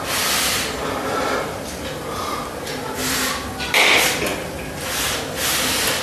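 A signer's hands and clothing moving, with soft rustling and breathy swells, and one sharp hand clap about four seconds in, the loudest sound here.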